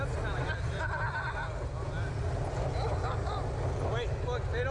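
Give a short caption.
Men laughing and talking indistinctly, over a steady low rumble.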